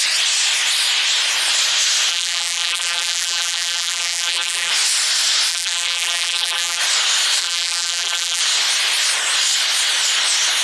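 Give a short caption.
Gas torch flame hissing steadily as it heats a rusted nut.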